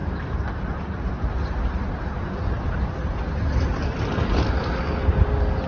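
City street traffic noise: a steady low rumble of passing vehicles, with a faint steady whine for a second or two past the middle and a couple of louder low thumps near the end.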